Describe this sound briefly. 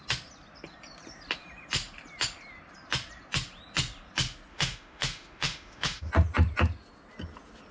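Steel hammer striking a log crossbeam and post, nailing the joint.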